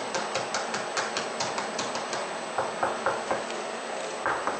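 Rapid light clicks, about five a second, then a few softer taps and two sharper knocks about four seconds in.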